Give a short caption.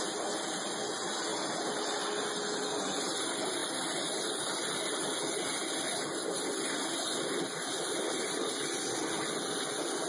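Waterjet cutter's high-pressure jet cutting a sheet on the water-filled cutting table: a steady, unbroken hiss and rush of water.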